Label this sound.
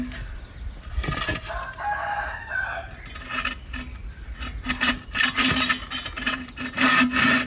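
saw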